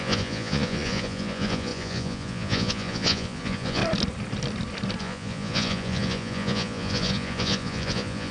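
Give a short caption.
Battery-powered LEGO train running on plastic track, heard close up from on board: a steady motor hum under a constant patter of small clicks and rattles from the wheels and cars on the track, with a few sharper clicks.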